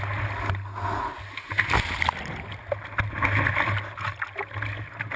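Whitewater rushing and splashing around a surfboard as it rides a broken wave, close to a camera fixed on the board's nose, with frequent sharp slaps of water and a steady low rumble.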